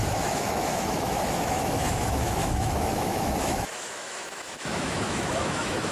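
Torrent of muddy floodwater rushing, a steady loud rush of water. It drops quieter for about a second, four seconds in, then the rush of a swollen river carries on.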